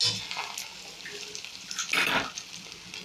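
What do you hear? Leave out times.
Eggs and onions sizzling in hot oil in a frying pan while a wooden spatula stirs and scrapes them.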